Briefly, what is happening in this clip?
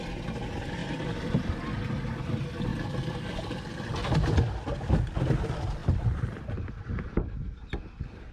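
Water sloshing and splashing at the side of a bass boat as a bass is handled over the side, with scattered knocks on the hull and deck.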